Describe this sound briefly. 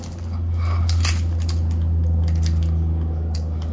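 Crinkling and crackling of a foil Pokémon booster pack wrapper being torn open by hand at its crimped seal.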